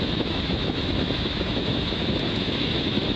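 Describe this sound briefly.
Wind buffeting the microphone, a steady rumbling noise, over the wash of small surf breaking on the shore.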